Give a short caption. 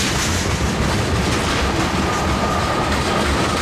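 A CSX freight train's cars rolling past, steel wheels clacking over the rail joints.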